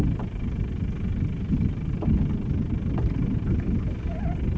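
Wind buffeting the microphone on an open boat, a steady low rumble, with a few faint ticks scattered through.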